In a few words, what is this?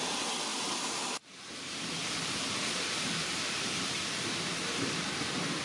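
steam locomotive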